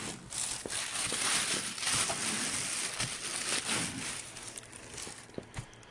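Clear plastic packaging bag crinkling as it is pulled back off the inverter, fading out about four and a half seconds in, then a single click.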